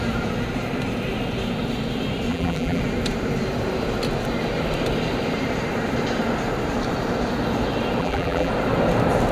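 Steady road and engine rumble heard from inside a moving car's cabin, growing a little louder near the end.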